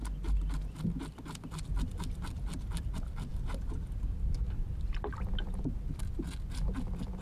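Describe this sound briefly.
A knife scraping scales off a small fish on a wooden board, in many short, quick strokes.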